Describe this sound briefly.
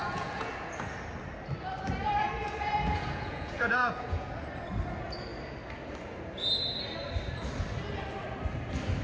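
Volleyball rally in a large, echoing gym: sharp smacks of the ball being hit, short squeaks of shoes on the hardwood court, and players and spectators shouting and cheering.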